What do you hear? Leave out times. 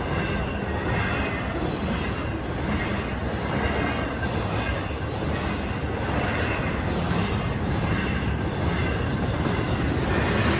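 Freight train cars rolling steadily past close by: a continuous rumble of steel wheels on rail with clattering over the joints and some high wheel squeal.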